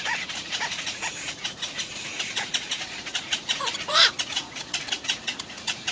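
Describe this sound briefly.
Black-crowned night heron chicks in the nest giving a continuous rapid ticking chatter.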